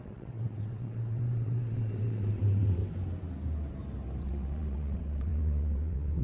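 Low engine rumble of a motor vehicle, which drops to a lower pitch about halfway through and cuts off just before the end.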